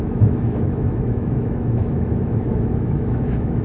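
Suzuki Liana engine idling steadily with the air conditioning on, heard from inside the cabin as a steady low hum.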